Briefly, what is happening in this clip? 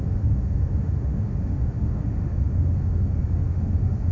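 Steady low rumble and hum of a container ship's engines and machinery heard on board, swelling and easing slightly.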